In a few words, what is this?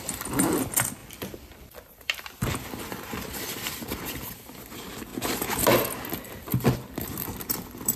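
backpack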